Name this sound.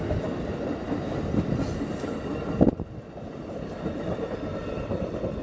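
passenger train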